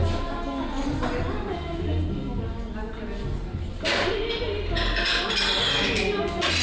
coffee break at Cafe Goldberg, Berlin Neukölln, ambience inside cafe.
(Sony PCM D50, OKM2)